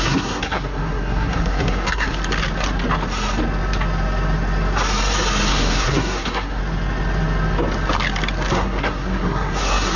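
Pilkemaster firewood processor running steadily while it cuts and splits logs, with sharp cracking and splintering of wood and the clatter of split pieces. Two longer rushes of noise come through, one at the start and one just past the middle.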